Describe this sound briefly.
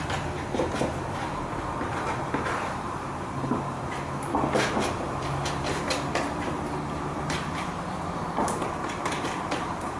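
Metal palette knives clicking and scraping against each other and the palette as acrylic paint is picked up and mixed, in scattered clusters of sharp clinks. A low, steady droning hum runs underneath.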